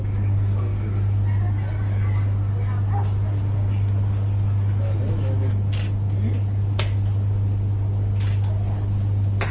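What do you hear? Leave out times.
A loud, steady low hum, with faint voices and a few short clicks over it.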